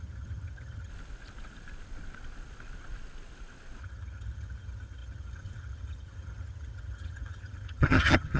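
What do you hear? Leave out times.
Low, steady background noise aboard a drifting open fishing boat.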